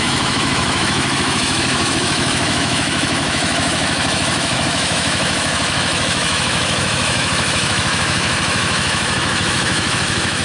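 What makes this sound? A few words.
power tiller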